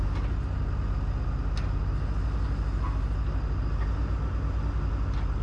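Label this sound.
vehicle engine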